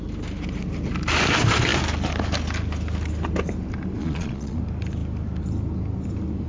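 A plastic sheet crinkling loudly for about half a second as it is lifted off a wire-mesh cat trap, followed by a few light clicks and rattles from the wire cage.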